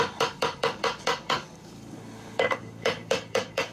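Hammer tapping repeatedly on an engine's oil pump and distributor drive housing to break its gasket seal and free it. The taps come in two quick runs of sharp, short metallic knocks, about five a second, with a pause of about a second between them.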